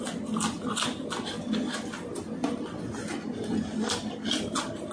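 Close-up chewing and crunching as raw green chillies are bitten and eaten, heard as irregular short crisp clicks and snaps with one sharper crunch about a second in.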